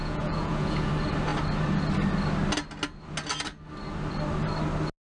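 Small sharp metallic clicks and taps from soldering work on a strobe light's metal case, a cluster of them about two to three seconds in, over a steady background hiss and hum. The sound cuts out briefly just before the end.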